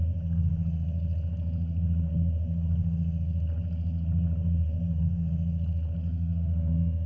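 Water pouring into the tub of a Fisher & Paykel Gentle Annie top-loading washing machine as it fills, heard from inside the tub as a steady low hum.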